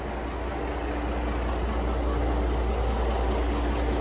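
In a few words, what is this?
diesel locomotive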